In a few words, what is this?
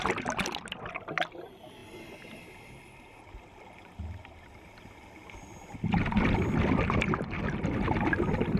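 scuba bubbles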